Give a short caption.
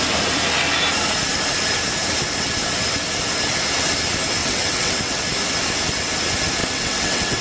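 Sawmill running loudly and steadily: the mill's saw and drive machinery cutting a log, with a steady high whine over the noise.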